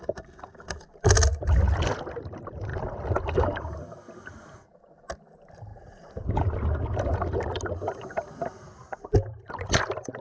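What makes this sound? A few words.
underwater bubbles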